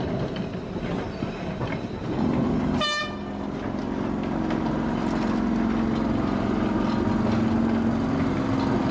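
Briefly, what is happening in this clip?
Blackpool trams moving slowly over depot track and points.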